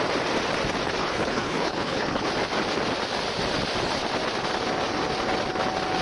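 Steady rushing wind noise on the microphone of a moving motorcycle, mixed with road noise.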